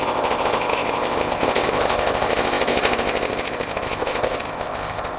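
Banknote counting machine running a stack of notes through at speed: a rapid, even fluttering whir.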